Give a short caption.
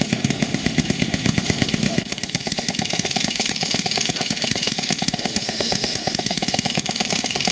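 Small antique gasoline engines running with a fast, even popping exhaust.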